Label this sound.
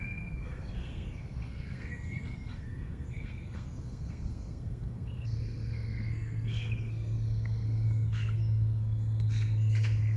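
birds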